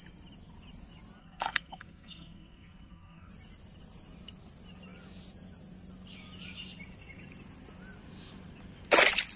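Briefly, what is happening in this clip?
Steady high, pulsing trill of insects in an outdoor chorus.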